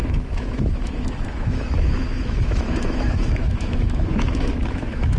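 Wind buffeting an action camera's microphone as a mountain bike descends a dirt trail at speed, with a steady low rumble from the tyres and frame over the rough ground and scattered sharp ticks and rattles from the bike over bumps.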